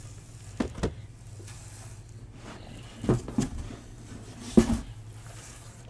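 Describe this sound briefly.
Cardboard hobby boxes of trading cards being picked up and set down on a table one after another: irregular knocks and thumps with light rustling, over a steady low hum.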